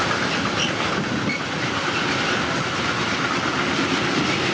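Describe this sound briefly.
Long freight train of covered steel-coil wagons behind an electric locomotive rolling past.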